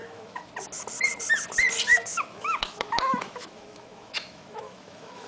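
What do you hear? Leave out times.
A litter of very young puppies squeaking and whimpering: many short, high-pitched cries that rise and fall, overlapping one another.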